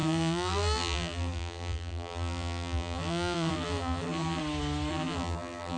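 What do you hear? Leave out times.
Two-stroke chainsaw cutting into wood.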